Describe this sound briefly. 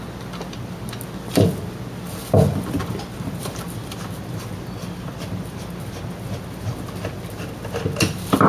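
A screwdriver backing screws out of the float bowl of a Mikuni two-stroke carburetor, heard as a few scattered small metallic clicks and taps over a faint steady hum.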